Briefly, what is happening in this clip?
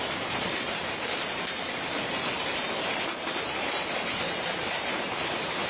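Grapefruit weight-grading line running: its conveyor of plastic fruit cups clattering steadily, with dense rapid clicking throughout.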